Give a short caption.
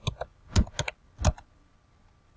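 Keystrokes on a computer keyboard.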